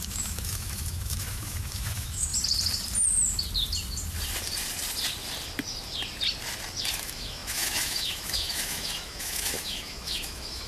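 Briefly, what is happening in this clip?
Dry weeds and pumpkin vines rustling as a large pumpkin is worked free and lifted, with small birds chirping in short, repeated calls.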